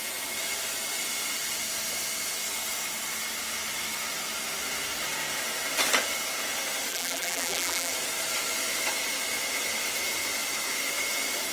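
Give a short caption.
ILIFE V5S robot vacuum, a suction-only model with no motorized brush, running steadily with an even fan whine that carries a high steady tone.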